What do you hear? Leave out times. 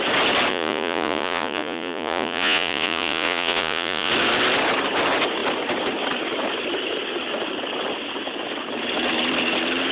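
Sand rail driving at high speed: engine noise mixed with heavy wind rush on the microphone, very loud, the engine note rising and falling.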